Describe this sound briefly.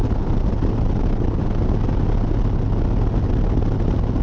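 Harley-Davidson Sport Glide's V-twin engine running at a steady highway cruising speed: a constant low drone under an even rush of road noise.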